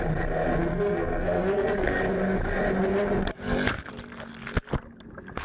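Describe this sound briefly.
Jersey speed skiff's racing inboard engine running at speed over rough water.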